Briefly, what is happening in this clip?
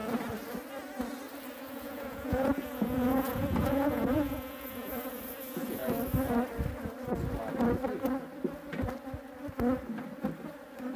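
Honeybees buzzing in a steady drone around the opened hives, with frequent knocks and bumps as the wooden hive boxes and frames are handled.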